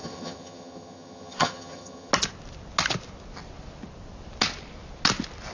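Sharp chopping strikes into a wooden pole, about five blows spaced unevenly over a few seconds, some followed by a lighter second knock.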